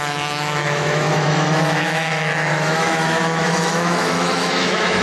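Several mini stock race cars' engines running at racing speed around a short oval, heard from the grandstand as an overlapping drone of engines whose pitches bend slightly as the cars pass.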